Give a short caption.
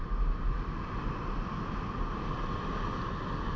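Whitewater rapids rushing loudly around a kayak, with waves splashing over the boat and the camera.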